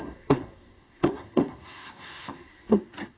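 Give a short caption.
Wooden boards of a TROBOLO KersaBœm toilet kit being slotted together and pushed into place by hand: a long run of irregular wooden knocks and clacks.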